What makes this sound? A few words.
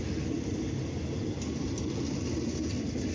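train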